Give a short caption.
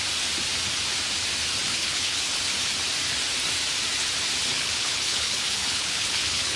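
Steady rain falling: an even, unbroken hiss with no separate drops or thunder standing out.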